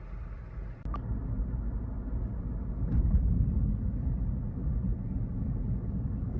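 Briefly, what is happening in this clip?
Low, steady road and wind rumble of a vehicle driving on a wet road, heard from inside the cabin.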